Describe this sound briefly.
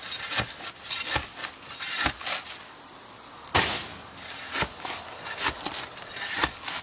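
Roofers tearing off old asphalt shingles.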